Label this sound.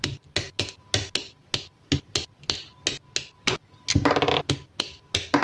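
model kit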